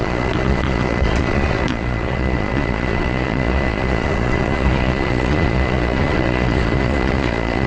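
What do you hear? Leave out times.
Interior running noise of a Class 707 Desiro City electric multiple unit on the move: a steady low rumble from the wheels and running gear.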